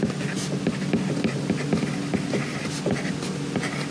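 A stylus writing on a tablet screen: faint, irregular light taps and scratches as a short line of handwriting is written.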